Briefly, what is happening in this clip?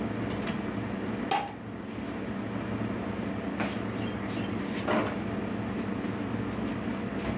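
Kitchen work noises over a steady electrical hum.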